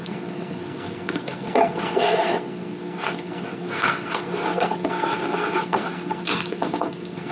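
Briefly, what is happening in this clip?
Clear plastic camera housing and cardboard box being handled: scattered clicks, taps and rubbing.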